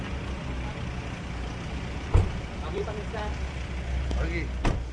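An SUV's engine idling with a steady low rumble, with a car door shutting in a sharp thud about two seconds in and another shorter knock about four and a half seconds in; voices talk around it.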